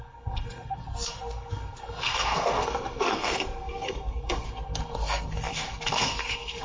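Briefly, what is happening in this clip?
Hobby knife trimming small kit parts free of their sprue on a plastic cutting mat.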